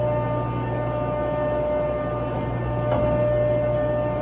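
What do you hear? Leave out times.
Steady hum of running industrial machinery in a plant room.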